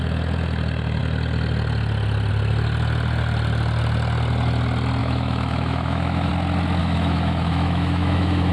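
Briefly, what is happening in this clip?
Indo Farm 3048 tractor's diesel engine running steadily as it pulls an implement through paddy mud, its pitch shifting slightly a few times.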